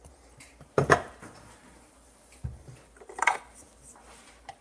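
Espresso tools being handled: a metal portafilter and dosing funnel knocking against a wooden stand and the counter. A sharp knock comes about a second in, then a dull thump and a brighter clink a little later.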